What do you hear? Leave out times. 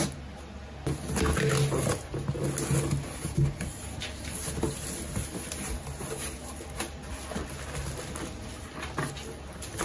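Hands unboxing a cardboard parcel and unwrapping bubble wrap from a boxed Nendoroid figure: scattered rustling, crinkling and light tapping of cardboard and plastic, with a few sharper knocks along the way.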